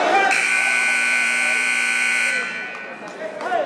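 Scoreboard buzzer at a wrestling match sounding one steady blast of about two seconds, the signal that a period has ended.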